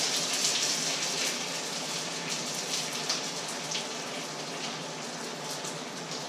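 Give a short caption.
Water poured from a jug into a very hot pan on the stove.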